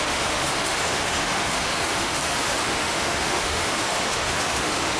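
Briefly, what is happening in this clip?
Steady rain falling: a dense, even hiss that holds at one level, with scattered sharp taps now and then.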